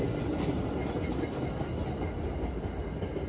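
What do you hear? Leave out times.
MBTA commuter rail coaches running past close by, wheels clacking over the rail joints.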